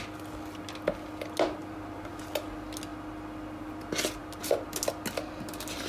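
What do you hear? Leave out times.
A kitchen utensil tapping and scraping against a mixing bowl and cake tin as cake batter is spooned into the tin: scattered light clicks and knocks, with a faint steady hum underneath.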